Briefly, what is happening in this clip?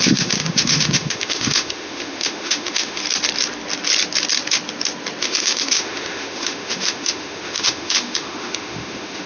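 X-Man Galaxy Megaminx, concave version, fresh out of the box, turned rapidly by hand: a fast run of plastic clicks and clacks from the turning faces.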